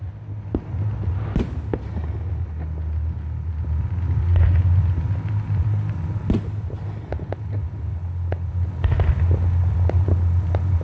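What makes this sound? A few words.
fireworks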